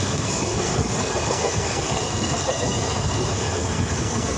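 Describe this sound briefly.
Train running at speed, heard from on board: a steady rumble of wheels on rail with clickety-clack and rushing air.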